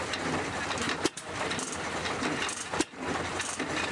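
Hit-and-miss stationary engine firing with a sharp bang about once every second and a half or so, twice, each bang followed by a brief lull as it coasts, over steady machinery noise.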